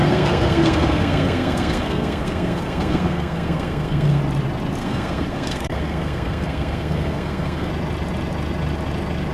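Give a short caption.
Scania L94UB single-decker bus with Wright Solar body, heard from inside the passenger cabin while under way: the engine and driveline run with a whine whose pitch slides up and down with speed. It is quieter and lower for a while.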